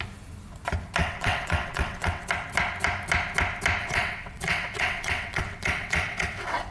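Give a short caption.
Chef's knife chopping green bell pepper on a wooden cutting board.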